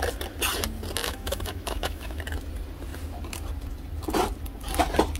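Scissors snipping through clear waterslide decal paper: a run of faint, short cuts, with two louder snips near the end.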